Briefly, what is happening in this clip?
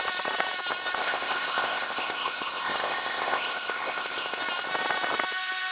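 Bench grinder running with a wire wheel and a cloth buffing wheel, its steady motor whine over a rasping noise as a steel screwdriver shaft and wooden handle are held against the spinning wheels. The rasping eases off briefly a few times as the piece is lifted away.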